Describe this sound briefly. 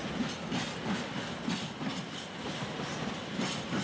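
Freight train of tank wagons rolling past, wheels clattering over the rail joints with a steady rumble underneath.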